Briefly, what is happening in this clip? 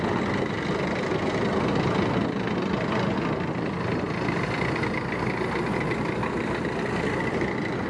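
Heavy military vehicles' engines running steadily as a column of tracked armoured vehicles and a wheeled missile-launcher truck drives slowly past, a continuous loud drone.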